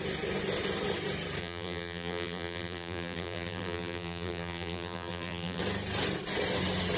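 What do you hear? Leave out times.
Wood chisel cutting a spinning spruce blank on a homemade lathe driven by a washing machine motor: a continuous scraping rasp over the motor's steady hum.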